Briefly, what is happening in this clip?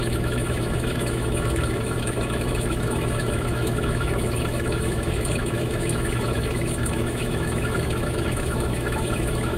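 Insignia washing machine with water running steadily into its tub during the wash cycle, over a low steady hum, with no pauses.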